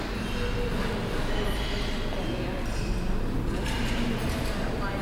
atmosphere recording of the foyer of the zkm (center for art and media technology)in karlsruhe - an info center and open space cafe area with accompanied book shop
soundmap d - topographic field recordings und social ambiences
4 June 2010, 10:47